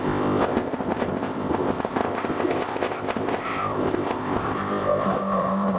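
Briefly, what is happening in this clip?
Car engine running hard at track speed, heard from inside the cabin under heavy wind noise on the microphone. The engine note rises and falls through shifts and corners.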